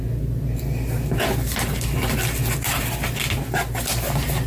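Scattered light clicks and rustles of makeup brushes being handled and taken out of their case, over a faint steady low hum.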